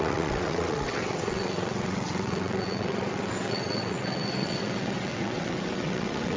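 Vehicle engine running steadily at idle, a low, even rumble and hum. Faint short high-pitched tones sound now and then.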